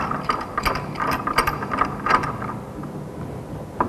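Pipe wrench tightening a steel pipe union: quick metallic clicks and scrapes of the wrench jaws on the union nut, which thin out about two and a half seconds in, with one more sharp click near the end.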